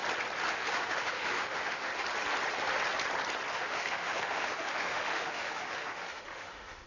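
An audience applauding loudly, the clapping fading out near the end.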